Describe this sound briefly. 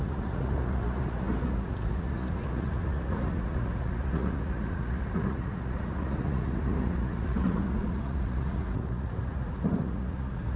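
Steady low rumble of motor-vehicle noise.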